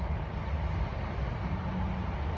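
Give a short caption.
Interior running noise of a Class 319 electric multiple unit on the move: a steady rumble of wheels on rails.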